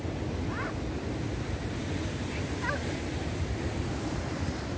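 Ocean surf churning and wind buffeting the microphone: a steady noise with a heavy low rumble.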